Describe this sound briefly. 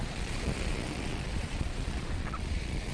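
Sea surf breaking onto a sandy beach.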